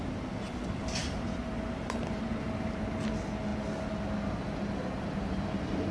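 Steady hum of an electric train drawing closer along the platform track, with a few brief hisses and a single sharp click about two seconds in.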